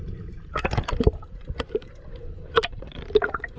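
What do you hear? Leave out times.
Water heard through an underwater camera: muffled sloshing and gurgling over a low rumble, broken by many irregular sharp clicks and knocks.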